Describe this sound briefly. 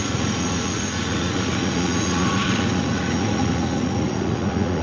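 CSX diesel freight locomotives running as the train passes, a loud steady engine drone with several steady tones.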